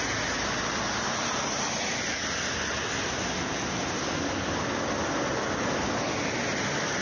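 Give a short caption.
City street traffic on a wet road: tyres hissing on the wet surface as cars pass one after another, over a low rumble of engines.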